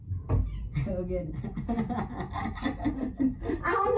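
People talking and chuckling, with one dull thump about half a second in.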